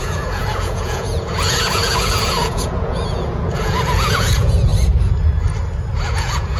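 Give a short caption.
Electric drive motors and geared axles of two RC rock crawlers whining in bursts as they climb rocks, the pitch rising and falling with the throttle.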